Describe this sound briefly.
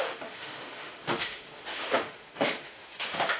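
A backpack being handled and packed: a series of short rustling and zipper sounds with a few light knocks of items set on a table.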